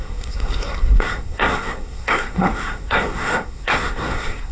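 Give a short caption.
Chalk writing on a chalkboard: a run of short scratchy strokes as a word is written out letter by letter.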